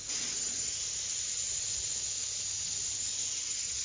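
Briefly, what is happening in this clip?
Steam hissing from a small electric model boiler's valve.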